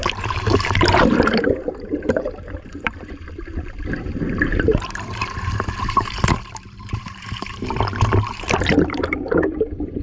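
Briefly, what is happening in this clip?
Water gurgling and sloshing around a camera held underwater, over a steady low rumble, with several louder swells of bubbling and rushing water.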